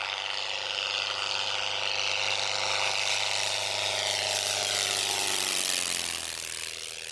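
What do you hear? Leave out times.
Spacewalker II single-engine propeller plane flying low past, its engine-and-propeller note dropping in pitch as it goes by. After a cut the engine is quieter.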